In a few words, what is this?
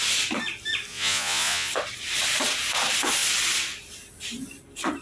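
pouring liquid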